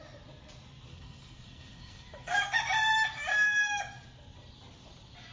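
A gamefowl rooster crows once, starting about two and a half seconds in. It is one loud crow of about one and a half seconds in several stepped syllables.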